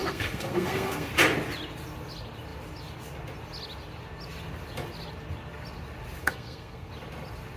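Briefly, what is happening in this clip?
Bird calls.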